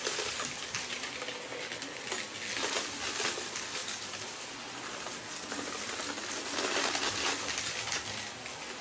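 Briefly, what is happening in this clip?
Shark upright vacuum running over a shag rug, its motor humming steadily under constant crackling and rattling as small crunchy debris is sucked up through the floor head into the dust cup.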